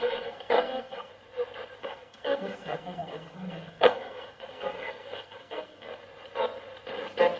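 Radio-like sound: choppy, broken-up bursts of static and voice fragments with a thin, band-limited tone, and a sharp click about four seconds in.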